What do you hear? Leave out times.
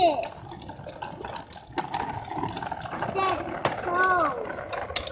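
Plastic tricycle wheels clattering and clicking over concrete, with a small child's high wordless squeals and babble at times.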